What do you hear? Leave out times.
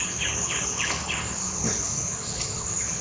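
Insects droning steadily at a high pitch, the tone wavering slowly up and down.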